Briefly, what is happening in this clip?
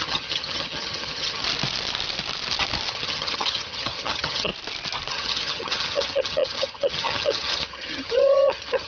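Garden hose jet spattering on paving stones as a dog snaps and bites at the water.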